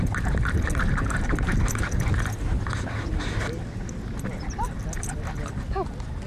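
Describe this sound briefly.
Sound from a GoPro mounted on a Boston Terrier's harness as it runs and plays on grass: irregular thumps and rubbing as the camera jostles with the dog's movement, the dog's own animal sounds, and people's voices in the background.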